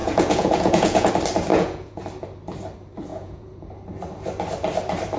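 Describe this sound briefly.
Pancake batter being stirred fast in a plastic measuring jug, a quick rhythmic scraping and tapping of the utensil against the jug as added flour is worked in to get rid of lumps.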